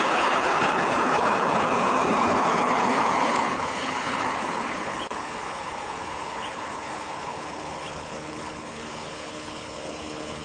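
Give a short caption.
A car passes by.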